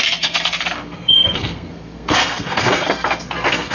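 Clinks and knocks of kitchen containers and utensils being handled: a sharp knock just after the start, scattered clicks, then a denser run of clatter in the second half.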